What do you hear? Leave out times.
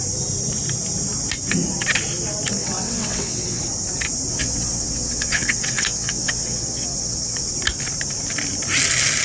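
Steady high-pitched insect chorus, like crickets.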